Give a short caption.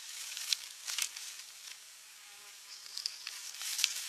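Rustling and crackling of dry nest sticks under a high buzzing hiss.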